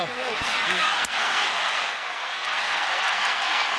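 Boxing arena crowd noise, an even roar of many voices, with a single sharp knock about a second in.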